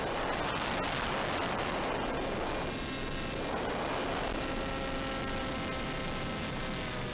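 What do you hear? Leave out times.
A model airplane's motor and propeller run at flight speed, heard from a camera on board, over a heavy rush of wind.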